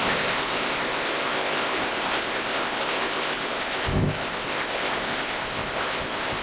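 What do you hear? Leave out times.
Heavy rain pouring steadily.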